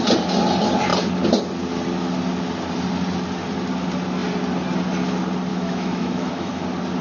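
A metal spatula scrapes and knocks against a wok for about the first second and a half, then a steady mechanical hum carries on alone, with a couple of metal clinks near the end.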